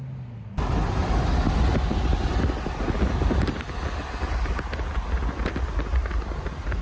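Car driving at highway speed, with loud road and wind rumble buffeting the microphone; it starts abruptly about half a second in, after a low steady hum.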